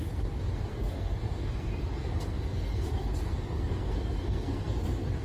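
Freight train of autorack cars rolling past on the track: a steady rumble of wheels on rail, with scattered sharp clicks.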